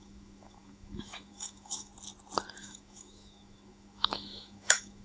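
Small screwdriver working the screws of a Nikkor 28-70 lens's metal bayonet mount: faint irregular scraping ticks and clicks, with two sharper clicks near the end.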